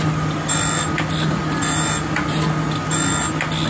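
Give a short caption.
Jones & Shipman 1400 surface grinder running with flood coolant, its wheel grinding an A36 steel block on a one-thousandth-inch pass. Steady motor hum and whine, with a hiss and tick repeating in an even rhythm as the table feeds back and forth under the wheel.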